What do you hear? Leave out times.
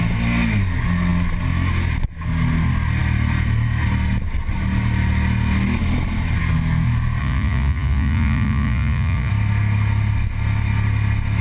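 Sport motorcycle engine running at road speed, its pitch rising and falling as the throttle opens and closes, over a steady rush of wind.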